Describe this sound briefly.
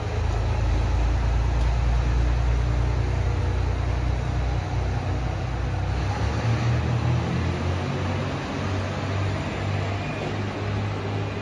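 ET122 diesel railcar pulling out.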